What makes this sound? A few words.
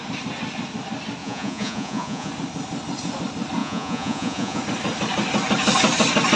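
bus engine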